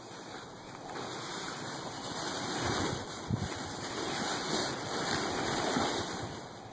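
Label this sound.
paper rustling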